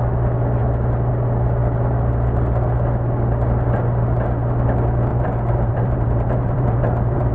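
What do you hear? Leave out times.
Vacuum pump of a brake-booster test bench running with a steady low hum, pulling vacuum on the booster under test.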